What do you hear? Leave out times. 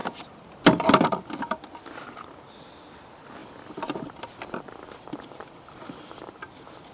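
Knocks and clatter of a bass being handled and laid on a measuring board in a kayak's cockpit.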